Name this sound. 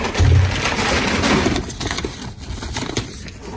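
packing paper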